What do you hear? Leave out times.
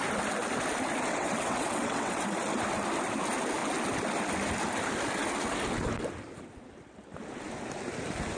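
Fast-flowing creek running over rocks and small ledges: a steady wash of rushing water.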